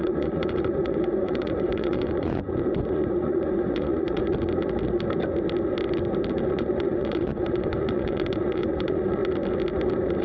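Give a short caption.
Steady rush of wind and tyre noise from a road bike riding at about 37 km/h, picked up by a camera mounted on the bike.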